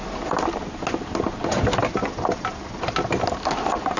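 Irregular soft clicks and light taps, a dozen or so spread unevenly over the four seconds: handling noise from the camera as it is zoomed in.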